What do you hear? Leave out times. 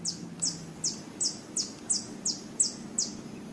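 A bird calling.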